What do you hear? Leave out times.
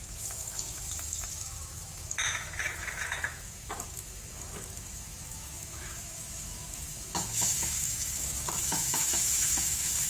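Minced garlic sizzling in hot cooking oil in a stainless steel wok while being fried until fragrant, stirred with wooden chopsticks that tick against the pan.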